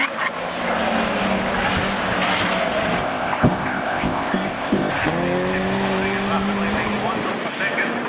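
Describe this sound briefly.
Engines of a pack of road-going saloon race cars, repeatedly revving up in pitch as they accelerate down the straight and dropping back as they lift off for the turns.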